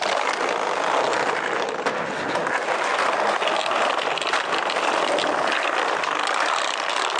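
Skateboard wheels rolling fast over a wooden plank deck: a steady loud rumble with quick clicks as the wheels cross the board joints.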